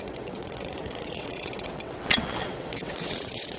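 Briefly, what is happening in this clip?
Fly reel's click-and-pawl drag ratcheting in fast runs of clicks as line moves through it.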